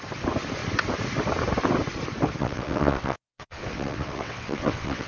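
Wind rushing and buffeting over a phone microphone from a moving vehicle, mixed with tyre and water noise from a wet road. The sound cuts out briefly about three seconds in.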